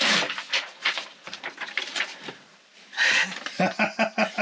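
Soft rustling and handling as a picture is taken off a plastic shower wall, then a woman laughing in a quick run of short bursts near the end.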